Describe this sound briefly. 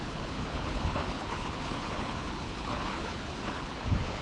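Steady rush of the Acquafraggia waterfall.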